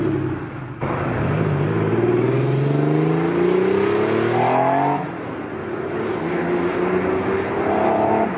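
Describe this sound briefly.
Porsche 964 911 Turbo S2's turbocharged flat-six revving and accelerating, its pitch climbing in repeated rising sweeps and dropping back as it shifts up through the gears. The sound jumps abruptly between runs a few times.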